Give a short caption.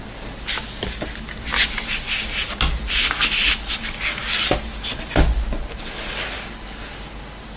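Hands handling a cardboard CD digipak and its paper booklet: soft rustling of pages being leafed through, with a handful of light taps and clicks as the case is closed and set down on a wooden table.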